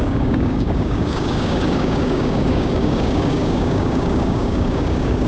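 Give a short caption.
Racing go-kart engine running hard at speed, its note wavering a little with the throttle, under heavy wind buffeting on the onboard microphone.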